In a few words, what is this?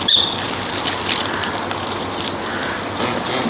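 animal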